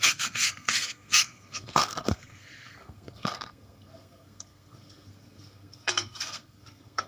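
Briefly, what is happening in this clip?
A steel cup's rim pressed and twisted down through slices of bread to cut them into rounds. It gives clusters of short scraping and rubbing strokes against the bread and tray, with pauses between slices.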